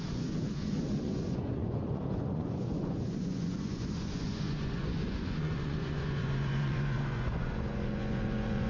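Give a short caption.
2019 Yamaha R1's crossplane inline-four engine running at road speed under heavy wind rush.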